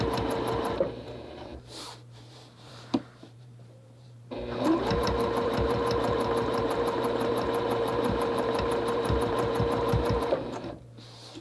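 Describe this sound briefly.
Juki 2010 domestic sewing machine stitching steadily at speed.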